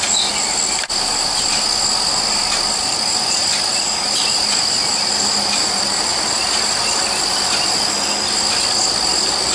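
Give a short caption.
Steady insect chorus, a continuous high trill at two pitches.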